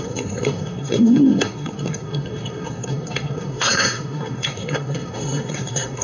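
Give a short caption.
Metal spoon and fork clinking and scraping against a ceramic bowl of spicy instant noodles, with close-up chewing.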